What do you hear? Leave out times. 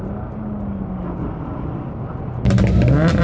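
Motorcycle riding at speed, its engine mixed with heavy wind noise on the rider's microphone.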